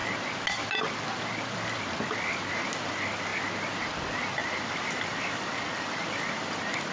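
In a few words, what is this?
wood chopping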